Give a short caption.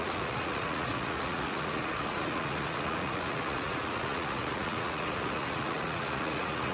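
Rows of water jet looms weaving polyester fabric together, making a loud, steady mechanical din in which no single machine's beat stands out.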